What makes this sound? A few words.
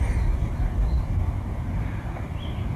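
outdoor ambience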